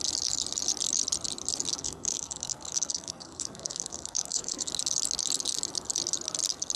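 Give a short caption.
Hair cracking: a lock of hair twisted and rolled tightly between the fingers and pulled, giving a dense, irregular run of fine, high crackles and rustling.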